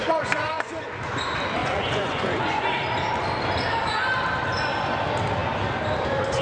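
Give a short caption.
A basketball bouncing on a gym floor during a game, with indistinct voices of spectators and players going on throughout in the echoing hall.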